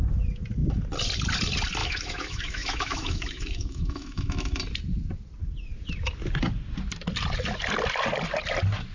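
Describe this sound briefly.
Water splashing and being handled, with scattered clatter.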